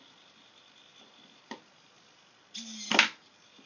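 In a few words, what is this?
servo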